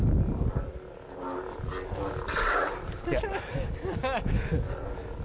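Close-range combat lightsaber sparring: heavy low rumble and buffeting on the head-mounted camera's microphone from the fighter's movement, with a few sharp knocks and short gliding, voice-like sounds in the second half.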